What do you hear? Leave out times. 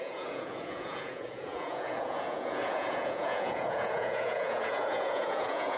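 Single-engine turboprop plane on its landing approach, its engine and propeller noise growing steadily louder as it comes in low overhead.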